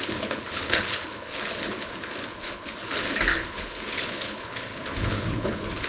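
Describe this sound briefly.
Plastic packaging wrap crinkling and rustling as a wrapped item is lifted out of a cardboard box.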